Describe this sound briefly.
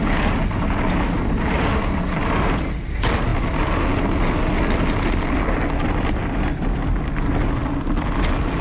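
Steady wind rumble buffeting the camera microphone on a fast mountain-bike descent, with scattered knocks and rattles from the bike riding over rough trail.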